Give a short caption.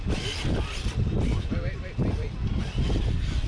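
People talking indistinctly over a low, uneven rumble on the microphone.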